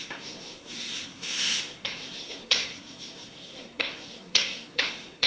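Chalk writing on a chalkboard: faint, short scratches and taps of the chalk stick, about half a dozen strokes that come closer together in the second half.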